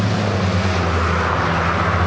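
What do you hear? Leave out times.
DE 520 diesel-electric locomotive hauling a two-coach train at low speed, its engine giving a steady low drone.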